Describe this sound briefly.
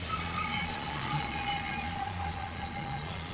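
Double-stack intermodal freight train cars rolling past with a steady, loud rumble. Wheel flanges squeal in thin, sustained tones at several pitches that come and go.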